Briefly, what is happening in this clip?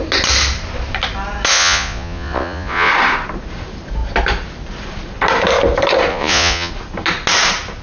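Irregular clicks, knocks and clatters as lids are pressed onto glass food-storage containers and the containers are set into a stainless steel tray, some with a short rustling hiss.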